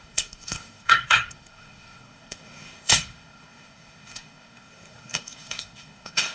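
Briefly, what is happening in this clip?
Trading cards being handled in clear plastic sleeves and top loaders: a few soft clicks and rustles.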